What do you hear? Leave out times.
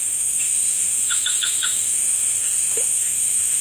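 Night chorus of crickets and other insects: a steady high-pitched trill, with runs of rapid pulsed calls that come and go.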